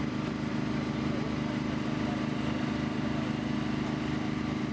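An engine running steadily at one unchanging speed, a low even drone.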